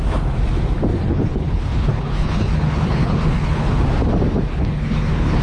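Small excursion motor boat under way: its engine runs with a steady low hum beneath water rushing past the hull, and wind buffets the microphone.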